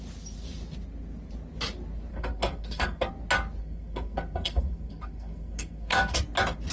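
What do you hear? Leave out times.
Hands working loose metal hardware on a minibike's engine mount.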